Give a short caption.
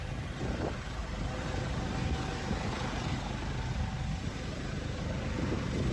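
Air ambulance helicopter on the ground with its engines running, a steady whine over a low rumble.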